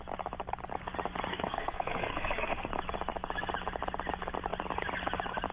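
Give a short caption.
A bong being hit.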